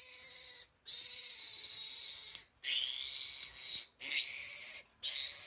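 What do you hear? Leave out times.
Newborn piglet squealing over and over, about seven long high-pitched screams with short breaks between them, as its needle teeth are clipped.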